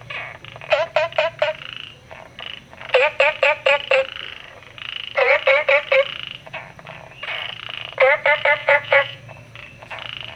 Green House Hostel, Puli Township - Frogs chirping
Frogs chirping
Zoom H2n MS+XY
9 June 2015, ~22:00